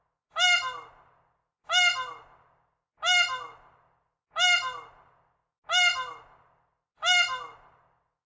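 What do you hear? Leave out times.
Peacock call: a short, loud cry that falls slightly in pitch and fades quickly.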